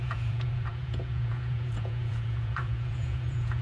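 Scattered light clicks and taps of a spin-on oil filter being threaded by hand onto the engine's vertical filter mount, over a steady low hum.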